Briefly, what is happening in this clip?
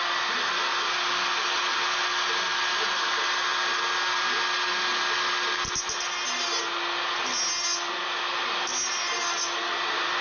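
Small electric angle grinder running steadily with a constant motor whine, and several short harsh bursts as the disc bites into a metal piece held in a vise.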